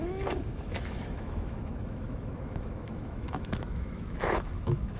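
A cat's short meow near the start, over a steady low rumble, with scattered taps and a brief rustle about four and a half seconds in as a hand strokes the cat.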